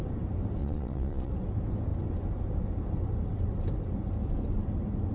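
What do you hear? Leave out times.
Car driving along a highway: a steady low rumble of engine and tyre road noise.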